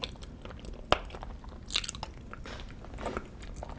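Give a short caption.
Close-miked chewing and biting of cheesy lasagna: wet mouth sounds with many sharp clicks and smacks.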